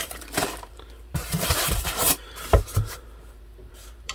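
Plastic bag crinkling as it is handled at the start, then rubbing and a few sharp knocks as a bare wooden guitar-kit neck is lifted and handled in its plastic packing tray.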